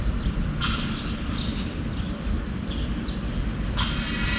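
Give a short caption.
Birds chirping, a few short calls that fall in pitch, over a steady low rumble.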